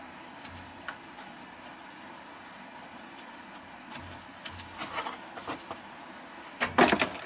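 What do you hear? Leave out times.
Clicks, knocks and rattles of hands removing the round air-intake cover from a Riello oil burner, a hard plastic and metal part.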